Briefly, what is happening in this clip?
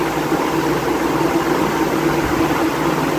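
Steady mechanical hum and hiss, with a held low tone.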